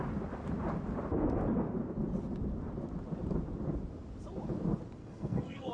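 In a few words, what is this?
thunder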